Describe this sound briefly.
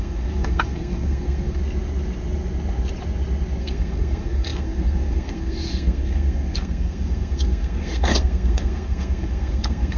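Someone eating snail doenjang soup with rice from a plastic container: a metal spoon clicking against the container and chewing.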